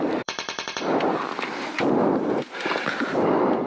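Rally car running hard, heard from inside the cabin: engine and road noise swelling and dipping, with a short rapid burst of about a dozen sharp cracks about half a second in.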